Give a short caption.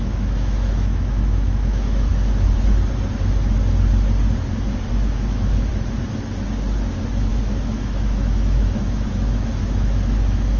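Steady low machine hum and rumble, the kind made by a large aquarium's water pumps and circulation. The deep rumble swells and eases slightly, while the hum stays constant.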